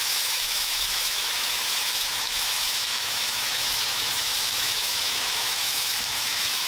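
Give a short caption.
Ground beef, red onions and chicken sizzling steadily on a hot flat-top griddle.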